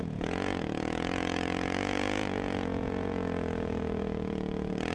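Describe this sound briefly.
Sport ATV's engine running at speed on sand, its pitch dipping and climbing again several times as the throttle is eased and opened.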